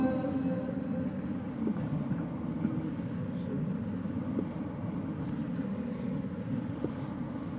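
A male reciter's chanted Quran recitation trails off at the very start, leaving a steady low rumble of background noise.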